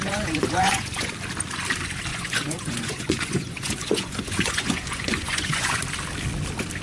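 Water trickling and splashing, with many small scattered splashes and slaps from fish thrashing in a net in shallow water, over a low steady hum.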